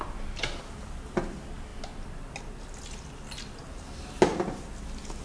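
A few light knocks and clicks of handling, the loudest about three-quarters of the way through, over a steady low room hum, with a short hiss at the very end.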